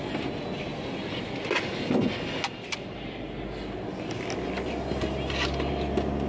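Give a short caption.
Steady road and engine noise inside a moving car's cabin.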